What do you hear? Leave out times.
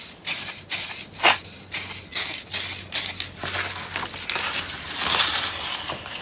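Aerosol spray-paint can spraying, in short hissing bursts and longer passes.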